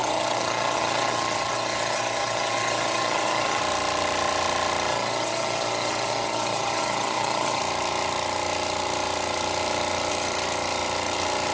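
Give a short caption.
Wilesco toy live-steam engine running steadily at its top speed, the flywheel spinning fast.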